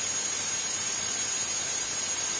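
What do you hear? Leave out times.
Steady hiss with a faint, thin, high steady whine from the DA42's cockpit audio feed between radio calls, with no voices on the line.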